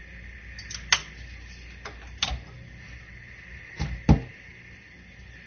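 A few sharp clicks and knocks from handling oil bottles over the pan: the strongest about a second in, another about two seconds in, and a heavier double knock about four seconds in, over a faint steady high whine.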